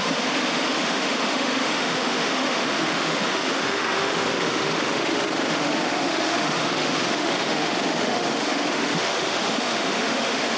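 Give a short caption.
Steady broad hiss throughout.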